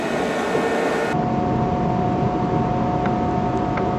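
Steady hum and hiss of a Fraxel laser unit's fan running. About a second in, the sound changes to a steadier hum with a thin, high, steady whine.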